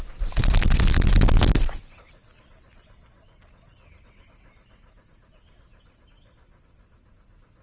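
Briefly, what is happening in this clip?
A dog panting right at a camera strapped to its body.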